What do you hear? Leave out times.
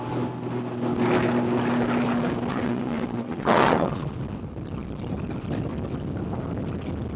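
A bass boat's outboard motor runs at speed with water and wind rushing past.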